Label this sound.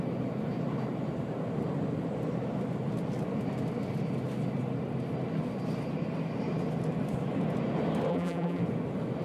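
train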